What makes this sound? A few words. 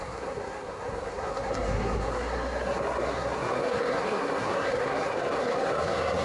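tractor engine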